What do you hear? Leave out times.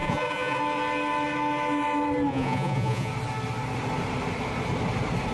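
Passenger train running on jointed track, heard from an open coach door: rumble and clickety-clack of the wheels over rail joints, slowly growing louder.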